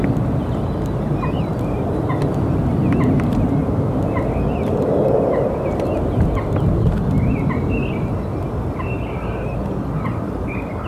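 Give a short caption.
Outdoor countryside ambience: scattered small bird chirps and calls over a steady low background hum, with soft swells in the low noise now and then.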